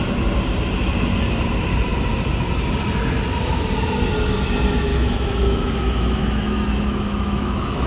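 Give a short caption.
Inside a Siemens C2 Munich U-Bahn train running: a steady rumble of the wheels on the rails, with a whine made of several tones from the traction drive.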